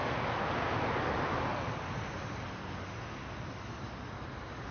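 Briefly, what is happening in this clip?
Ffestiniog Railway narrow-gauge steam locomotive running slowly toward the listener as a steady rushing noise.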